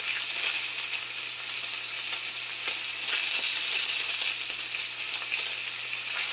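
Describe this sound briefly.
Food sizzling in a hot pan: a steady hiss with irregular crackles and pops, over a low steady hum.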